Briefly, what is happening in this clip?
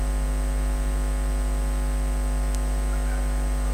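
Steady electrical hum, a low buzz with a thin high whine over it, holding constant with no other sound of note.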